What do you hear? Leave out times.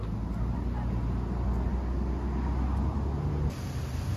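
Road traffic.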